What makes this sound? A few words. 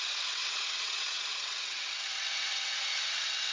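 jigsaw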